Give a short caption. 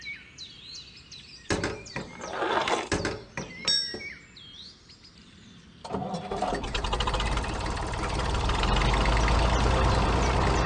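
Tractor engine running steadily, with a run of four short, evenly spaced beeps in the first stretch.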